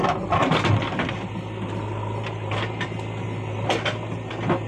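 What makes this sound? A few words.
engine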